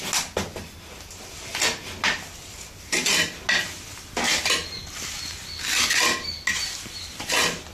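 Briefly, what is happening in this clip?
Mason's trowel spreading and scraping wet fibred earth-lime plaster (calfitice) onto a brick stove.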